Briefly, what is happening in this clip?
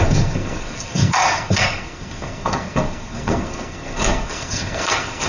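Footsteps with scattered light knocks and rustles of a person walking in.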